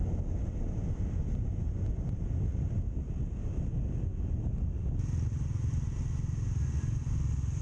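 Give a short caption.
Riding on a motorcycle at road speed: heavy wind rush on the microphone over the bike's engine running.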